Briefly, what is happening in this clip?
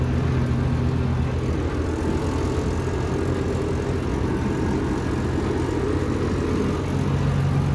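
Fiat 445 DT tractor's diesel engine running steadily under load, heard from inside the cab, over a dense whirring and rushing that rises and falls a little in spells during corn chopping.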